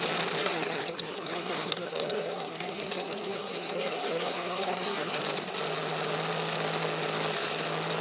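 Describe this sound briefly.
Race car engine at racing speed, heard from inside the cockpit over rushing wind and road noise, its note easing and picking up again several times as the throttle is lifted and reopened around the track.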